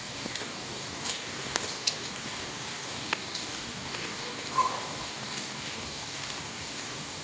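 Steady rain: an even hiss with scattered faint drop ticks. A brief high tone sounds about four and a half seconds in.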